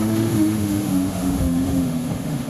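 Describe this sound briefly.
Lowered Volvo estate's engine revving hard, its pitch rising and falling, as the car drives fast through a muddy puddle and throws up water from its tyres.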